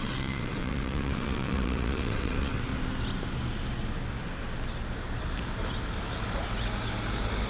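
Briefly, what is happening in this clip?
Street traffic: cars running past in a steady low rumble.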